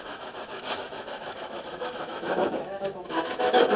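Spirit box sweeping through radio stations: a continuous choppy hiss of static broken by short clicks, with faint fragments of voices in the second half.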